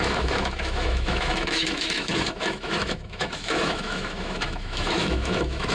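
Brittle, dried-out rubber intake hose being torn and scraped off an aluminum intake elbow by a gloved hand, a dense crackling with a short lull about two and a half seconds in.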